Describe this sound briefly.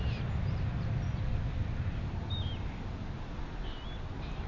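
Outdoor lakeside ambience: scattered short bird chirps over a steady low rumble.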